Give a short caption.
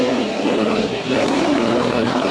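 Dirt bike engine running under load while riding a rough dirt trail, its pitch rising and falling with the throttle over a steady rushing noise.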